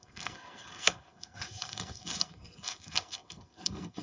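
Tissue paper rustling and crinkling under hands while a pencil traces around a small cardboard candy box on it, with a few short taps and clicks, the sharpest about a second in.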